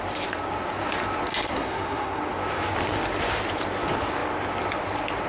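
Steady, quiet room noise with a faint hum, and a handful of small clicks and rustles from hands handling the suture.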